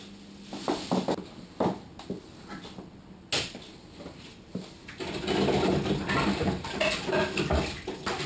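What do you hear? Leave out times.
Dishes and kitchenware clinking and knocking, in scattered single strikes.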